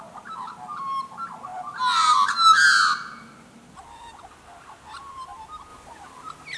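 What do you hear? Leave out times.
Australian magpies calling in rich, warbling bouts of fluting notes.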